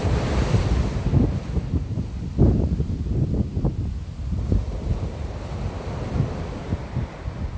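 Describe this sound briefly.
Steady rushing noise of sea waves and wind, surging and easing in swells.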